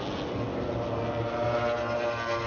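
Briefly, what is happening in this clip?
A pack of Grand Prix racing motorcycles passing at speed, several engines at high revs at once. Their pitch rises and falls as the bikes go by and change gear.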